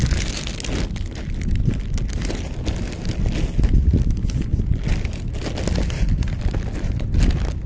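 Cats eating close up, chewing dry kibble and wet canned cat food from one dish: a dense run of small, irregular crunches and clicks.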